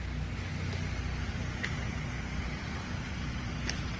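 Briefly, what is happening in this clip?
A vehicle engine running steadily at low revs: a constant low hum, with a couple of faint ticks.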